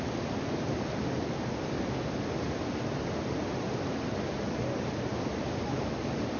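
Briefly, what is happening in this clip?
Stream water rushing over small cascades between boulders: a steady, even rush that does not change.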